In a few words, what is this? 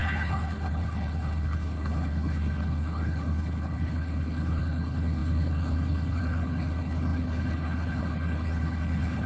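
diesel locomotive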